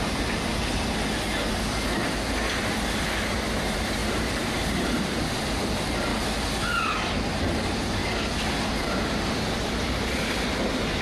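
Sawmill machinery running steadily: a dense, even mechanical rattle and clatter, with a short squeal a little past the middle.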